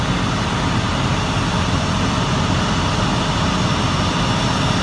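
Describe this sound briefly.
Steady low rumble of idling fire engines, with a continuous haze of outdoor noise.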